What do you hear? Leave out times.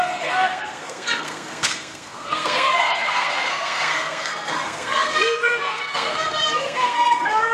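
Several voices of players, coaches and spectators shouting and calling across an indoor pool during a water polo game.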